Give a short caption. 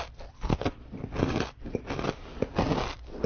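Close-up crunching and chewing of crisp ice cream coating pieces crusted with black sesame seeds.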